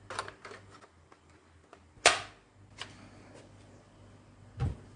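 Hard plastic gel blaster parts handled against each other and the cardboard box: a few light clacks, one sharp loud click about two seconds in, and a dull thump near the end.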